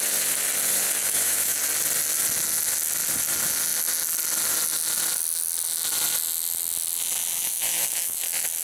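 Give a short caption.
Homelite gas string trimmer's two-stroke engine running while edging the grass along a sidewalk, its line cutting the grass edge.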